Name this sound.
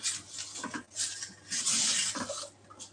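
water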